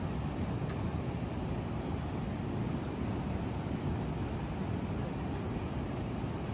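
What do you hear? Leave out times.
Shallow river water rushing and churning over rocks in a steady, unbroken roar of noise.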